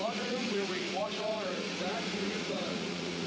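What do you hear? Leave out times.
Steady, loud drone of dairy machinery, a constant low hum with hiss over it.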